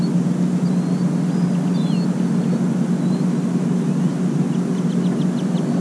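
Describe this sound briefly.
A steady low hum runs throughout. Over it, faint high bird chirps sound now and then.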